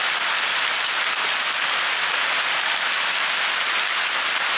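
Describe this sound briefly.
Steady, even hiss of water with no pauses and a few faint ticks.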